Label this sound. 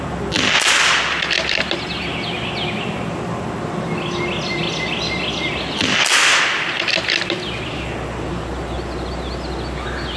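rifle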